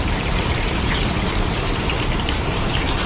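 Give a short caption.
Steady sizzling of wet rice frying in hot oil in a large kazan, with steam coming off.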